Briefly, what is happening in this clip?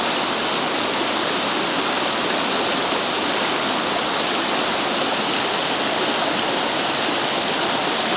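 Rushing mountain stream tumbling over boulders in white-water rapids, a steady, unbroken rush of water.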